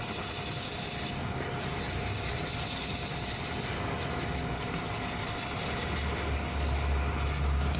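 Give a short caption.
Pencil scratching on paper as small detail strokes are drawn, in short uneven patches.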